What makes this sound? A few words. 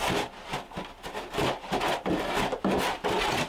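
shovel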